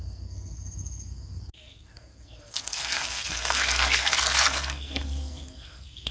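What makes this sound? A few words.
water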